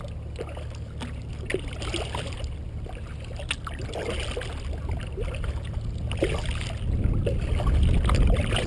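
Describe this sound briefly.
Kayak paddling: the paddle blades dipping into and lifting out of calm water.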